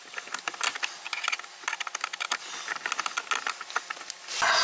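Hand screwdriver driving screws into the plastic glove-box frame of a car dashboard, making a run of small, irregular clicks and taps. Near the end a steady hiss comes in.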